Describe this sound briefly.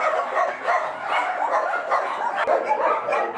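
Many dogs barking at once: a continuous, overlapping chorus of barks with no break.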